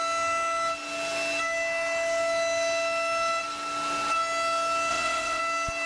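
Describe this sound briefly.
Datron high-speed CNC mill's spindle whining at a steady pitch while the cutter face-mills an aluminium plate.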